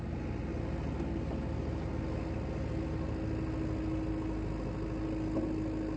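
Heavy diesel engine running steadily, with a steady hum that grows stronger about one and a half seconds in.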